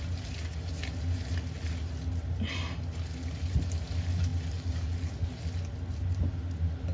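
Wet squishing of salted ground chicken thigh meat being kneaded by hand in a glass bowl, the meat being worked until it turns sticky and clings to the hands. A low steady hum runs underneath.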